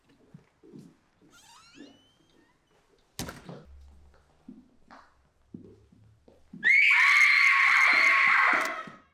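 A child's loud, high-pitched scream, lasting about two and a half seconds and starting about six and a half seconds in, a pretend scream of fright put on as a prank. Before it come low hushed voices and a single sharp knock.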